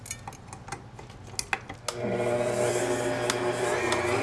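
A few light clicks, then about two seconds in a Drew Barrymore stand mixer's motor starts and runs with a steady hum, beating butter and sugar together in its steel bowl.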